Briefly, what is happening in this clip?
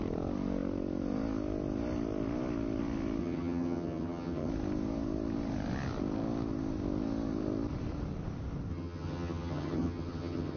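Dirt bike engine running hard on a dirt road, its pitch rising and falling as the throttle opens and closes through the gears, with wind rushing over the helmet-mounted microphone.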